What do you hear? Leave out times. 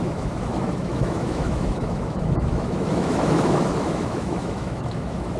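Water washing steadily along the hulls of a sailing catamaran under way in light wind.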